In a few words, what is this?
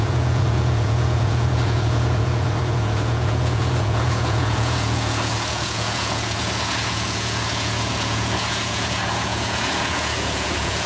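diesel engine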